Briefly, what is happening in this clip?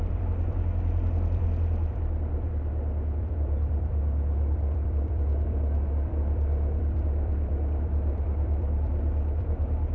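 A Cessna 152's Lycoming O-235 four-cylinder engine and propeller running, heard from inside the cabin as a loud, steady low drone.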